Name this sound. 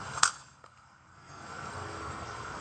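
softball bat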